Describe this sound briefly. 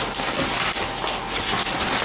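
Brown paper mailer envelope being torn and pulled open by hand: irregular paper rustling and crackling with small ticks and scrapes.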